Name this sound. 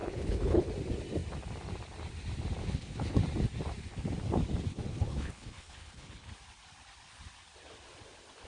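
wind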